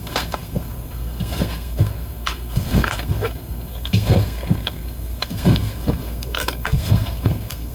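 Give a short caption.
Snips cutting open a plastic blister pack.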